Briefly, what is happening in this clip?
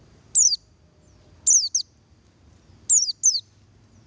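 Male buxtoni white-eye calling.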